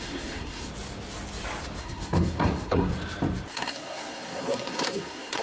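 A rag rubbing linseed oil onto the metal of a bench vise, with a few light knocks about halfway through and a thin wavering squeak near the end.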